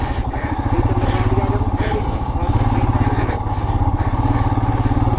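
Royal Enfield Himalayan 411's single-cylinder engine running steadily with an even firing beat as the motorcycle is ridden along.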